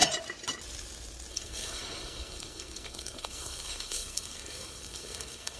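Soy-marinated pork sizzling on a wire grill basket over oak charcoal: a steady faint hiss with a few light ticks.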